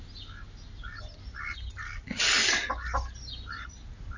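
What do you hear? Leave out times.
Chickens clucking softly around a poultry waterer.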